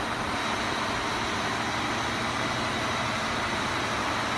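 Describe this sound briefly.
Loud, steady drone of running heavy machinery around a large engine's camshaft, with a constant low hum and a thin steady high whine.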